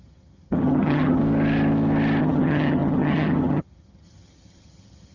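A loud, sustained droning chord of many steady low tones, with a brighter upper part that swells a little under twice a second. It starts suddenly about a second in and cuts off abruptly about three seconds later, leaving only a faint hiss.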